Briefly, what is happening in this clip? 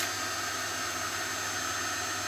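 Steady background hum and hiss with a few constant tones, like a running fan or electrical noise.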